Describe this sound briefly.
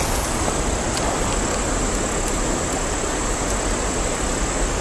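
A small smallmouth bass splashes into shallow river water as it is released.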